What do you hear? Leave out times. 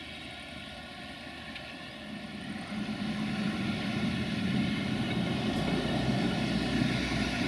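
A propeller aircraft's engine droning overhead.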